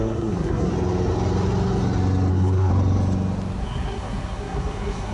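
A motor vehicle's engine hum that swells to its loudest about two and a half seconds in, then fades away, as a vehicle passes.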